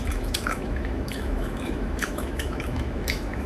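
Cooked hermit crab shell being cracked and picked apart by hand, close to the microphone, with several sharp clicks and crunches scattered through, along with biting and chewing.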